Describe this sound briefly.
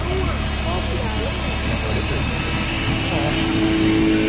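Engine and propeller of a large 1:2.5-scale Speed Canard SC-01 model airplane running at full power through its takeoff run and climb-out.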